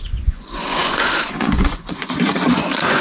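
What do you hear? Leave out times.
Irregular knocks, clicks and scraping of plastic oil containers being handled and set down while engine oil is decanted from a 20-litre jerrycan into smaller containers.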